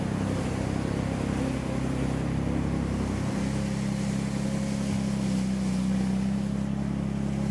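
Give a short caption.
Compact sidewalk sweeping machine running steadily with its rotating brushes turning on wet paving stones.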